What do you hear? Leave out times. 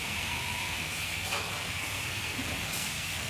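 Steady running noise of a window-frame welding and corner-cleaning line, a low hum under an even hiss.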